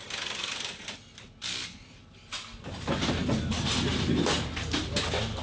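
Clicking and rattling of work on a rally car. From about halfway a steady low engine hum joins in, with clattering over it.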